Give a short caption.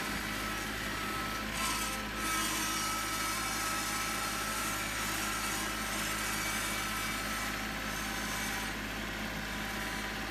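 Kubota L3901 tractor's three-cylinder diesel engine running steadily, heard close up from the operator's seat.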